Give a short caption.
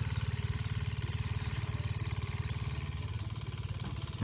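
Miniature model engine running with a fast, even putter while it drives a belt-driven hopper machine.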